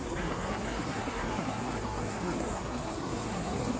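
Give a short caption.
Boat engine running steadily underway.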